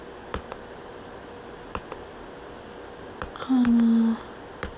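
Computer mouse clicking, four sharp clicks about a second and a half apart, as keys are pressed on an on-screen calculator. A short hummed voice sound comes about four seconds in.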